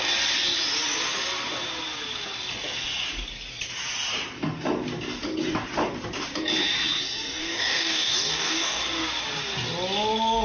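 Handheld electric angle grinder running with a steady high whine, with a burst of sharp knocks and clatter around the middle.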